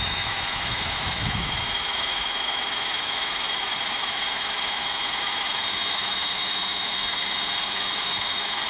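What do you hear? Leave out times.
Corded electric drill running at a steady speed with a high whine as it bores a tap hole into a maple trunk for sap.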